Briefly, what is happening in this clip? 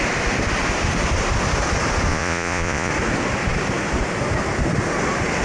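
Sea surf breaking and washing up the sand in a steady rush, with wind buffeting the microphone in gusts.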